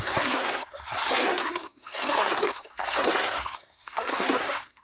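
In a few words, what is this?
wading footsteps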